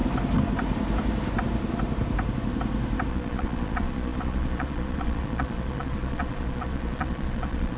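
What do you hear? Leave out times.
Car driving noise from inside the cabin: low road and engine rumble that fades away as the car slows.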